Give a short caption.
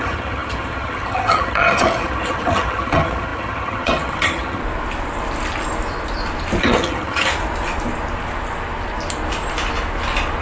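Serving utensils knocking and scraping against a frying pan and a ceramic plate while spaghetti is dished out.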